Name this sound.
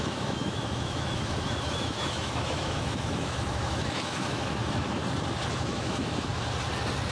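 fire hose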